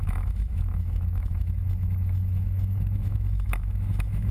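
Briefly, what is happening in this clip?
Car driving on a snow-covered road: a steady low rumble of engine and tyres, with scattered knocks and clicks throughout.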